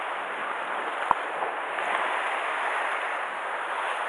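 Steady wash of sea surf on a rocky shore, with a single sharp click about a second in.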